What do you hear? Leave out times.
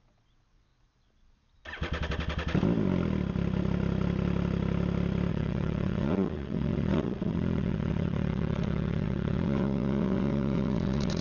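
MV Agusta Brutale 800 Dragster RR's three-cylinder engine running through an aftermarket QD exhaust under way. After a quiet start.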